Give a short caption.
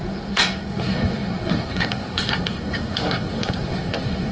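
Plastic harness buckle and chest clip of an Evenflo Pivot infant car seat being fastened: scattered small clicks and fumbling.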